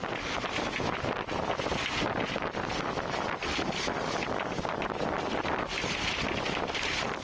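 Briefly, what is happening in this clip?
Wind rushing over the microphone, mixed with the steady running noise of the vehicle it rides in, at a loud and even level.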